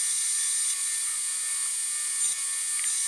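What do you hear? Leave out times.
Precision Matthews 1440TL lathe running through a boring cut in 4140 steel with a carbide boring bar, a steady high-pitched whine made of many tones that shifts in pitch a few times.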